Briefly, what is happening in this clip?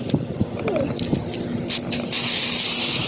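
Rust-Oleum aerosol spray paint can hissing as it sprays sparkly silver paint onto wooden clothespins.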